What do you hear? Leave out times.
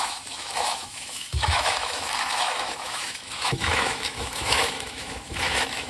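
Gloved hands tossing raw bomdong (Korean spring cabbage) leaves with seasoning in a glass bowl: irregular leafy rustling and crunching in uneven strokes.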